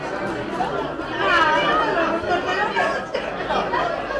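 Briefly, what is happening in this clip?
Indistinct chatter of several people talking at once.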